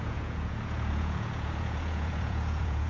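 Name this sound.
motor vehicle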